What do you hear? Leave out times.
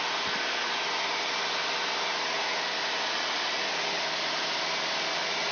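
Steady drone of a 1978 Cessna 172N's four-cylinder Lycoming engine and propeller in cruise flight, picked up through the pilot's headset intercom as a constant hum under a steady hiss.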